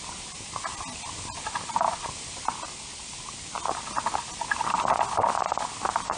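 Japanese thrush bathing in a shallow pool, flicking water with its wings: a few short splashes about two and four seconds in, then a quick run of louder splashes from about five seconds in.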